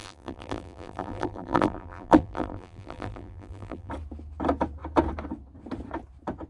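Irregular clicks and knocks of a plastic OBD-II scanner plug being pushed and worked into the diagnostic port under the dashboard.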